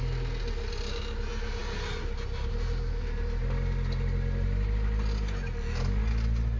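Modified Suzuki Samurai rock crawler's engine running at low revs while crawling over boulders. It is blipped up and down several times in the second half, the pitch rising and falling with each blip.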